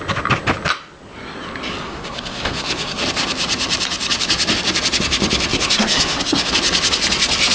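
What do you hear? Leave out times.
A soft brush scrubbing pigment into paper to blend it. A few scattered brush strokes come first.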